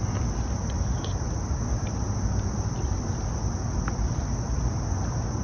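Crickets chirping outdoors, a steady high-pitched trill that runs unbroken, over a low background rumble, with a few faint clicks.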